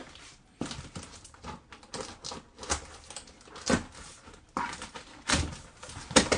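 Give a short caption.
Clear plastic packing tape being pulled and torn off a cardboard shipping box, a string of sharp rips and crackles at irregular intervals, with the cardboard flaps rustling as they come free.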